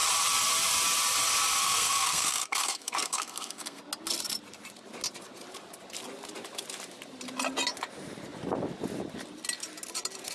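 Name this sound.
jigsaw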